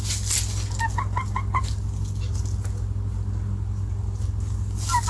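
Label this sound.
chicken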